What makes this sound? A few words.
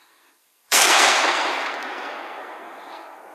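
shotgun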